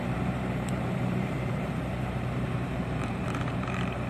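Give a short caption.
Farm tractor engine running steadily as the tractor works through a flooded rice paddy. It grows gradually fainter as the tractor moves away.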